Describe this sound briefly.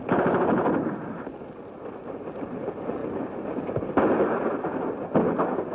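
Gunfire in a shoot-out: a string of loud shots at irregular intervals.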